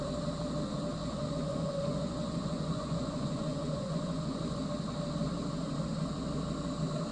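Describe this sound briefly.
A CNC router converted to a 3D printer running a print: its stepper motors and machine make a steady mechanical hum with faint wavering tones.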